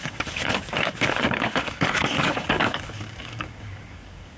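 A folded sheet of printer paper being unfolded and handled: a quick run of crisp paper crackles and rustles that stops about three seconds in.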